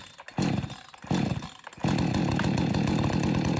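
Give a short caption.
Brand-new Perla Barb 62cc two-stroke chainsaw pull-started for the first time with the choke out: a string of starter-cord pulls.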